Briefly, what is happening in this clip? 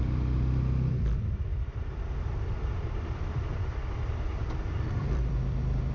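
Motor vehicle engine running.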